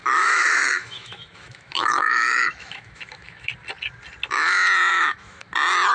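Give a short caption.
Crow cawing.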